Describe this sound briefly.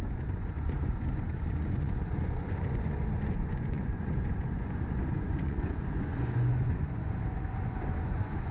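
Honda CRF1100L Africa Twin's parallel-twin engine running at a steady, easy riding pace, under a dense low rumble of wind and road noise on the bike-mounted action camera's microphone.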